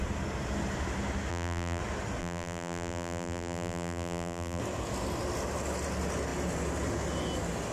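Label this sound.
road traffic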